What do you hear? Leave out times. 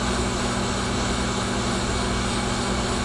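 Quick 861 hot air rework station blowing steadily over a circuit board chip to melt its solder for removal. The sound is an even airy hiss with a low hum under it, unchanging throughout.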